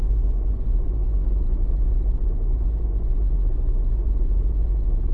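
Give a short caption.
Steady engine and tyre noise of a car driving on a paved road, heard inside the car, with a deep low rumble and no changes in pace.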